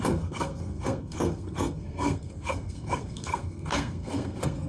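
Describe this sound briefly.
Sharp L&IJ White #6 cooper's drawknife shaving wood in a continuous run of quick, rasping strokes.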